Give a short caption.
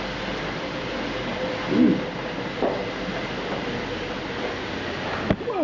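Lifted Jeep crawling slowly through a narrow mine tunnel: engine and tyres on rough ground give a steady running rumble with a wavering hum.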